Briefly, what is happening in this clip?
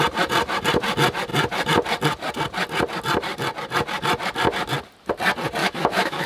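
Hand saw cutting through a thick green bamboo culm in rapid back-and-forth strokes, with a few short pauses.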